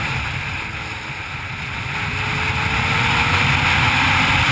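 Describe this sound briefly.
Wind rushing over the camera on a 1994 Honda CBR600F2 at road speed.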